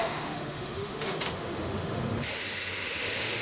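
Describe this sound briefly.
Automated warehouse conveyor machinery running as it carries bicycles on overhead hooks: steady mechanical hum and hiss with a sharp click early on, changing abruptly at several edits.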